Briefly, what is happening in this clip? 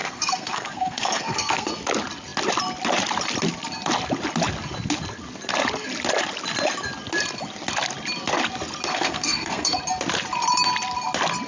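Sheep bells clanking and ringing all through. Over them come repeated knocks and splashes from a wooden stick jabbing at a stone water trough, breaking up the thin ice so the sheep can drink.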